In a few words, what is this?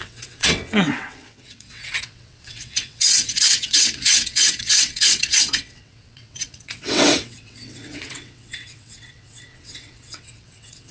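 ratchet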